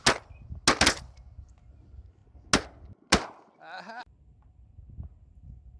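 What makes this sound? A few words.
shotgun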